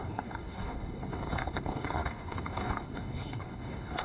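Ambient sound with a small bird's short, high chirps repeating about every second, over a low background rumble. A couple of sharp clicks about four seconds in are the loudest sounds.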